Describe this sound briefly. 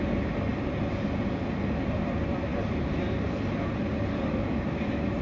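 Jet aerator running underwater, its aerated jet churning up the surface in a steady rush of turbulent water. A faint steady tone runs underneath.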